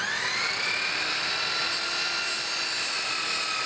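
Miter saw motor starting with a rising whine that reaches full speed in about a second, then running steadily. About two seconds in, the blade is lowered into a 2x4 for a slow cross cut and cutting noise joins the whine.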